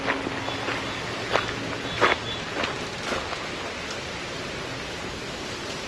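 Footsteps on a gravel path, a handful of irregular steps, with a faint steady hum that stops partway through.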